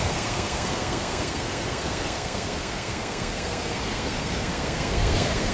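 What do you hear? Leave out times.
Ocean waves breaking against a rocky shore.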